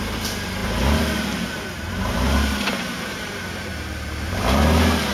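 Jeep Wrangler Rubicon's engine revved in short bursts under load while rock crawling, each burst rising and falling in pitch, the strongest coming near the end, with a few sharp knocks at the end.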